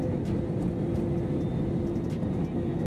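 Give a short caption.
Jet airliner in flight, heard from inside the cabin: the engines and rushing air make a loud, steady, deep rumble with a constant hum in it.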